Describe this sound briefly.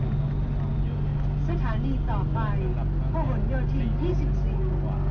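Inside a BTS Skytrain car standing at a station: a steady low hum from the car's equipment.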